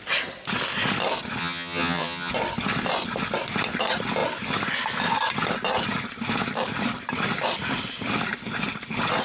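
Cooking over an open wood fire: a crackling fire under a pot at the boil, with a metal ladle stirring and knocking against the pots as maize flour is worked in. The sound is dense and uneven, with many sharp clicks throughout.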